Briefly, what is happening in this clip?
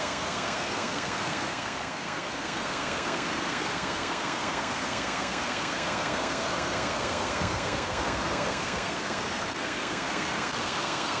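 Steady rushing noise with no distinct events, dipping briefly a few times.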